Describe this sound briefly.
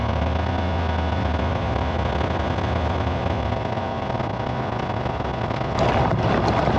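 A vehicle engine running steadily as it drives along a loose gravel track.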